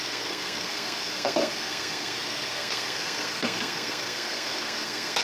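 Steady hiss of a pot of chicken simmering on the stove, with a few light clicks and, near the end, a quick run of three sharp clicks.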